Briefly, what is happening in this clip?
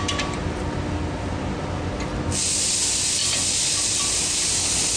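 Light ringing metal taps and clinks on a steel part clamped to a lathe faceplate while it is being dialled in.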